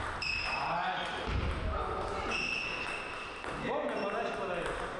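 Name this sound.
table tennis ball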